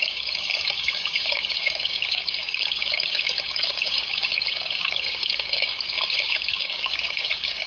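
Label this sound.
fountain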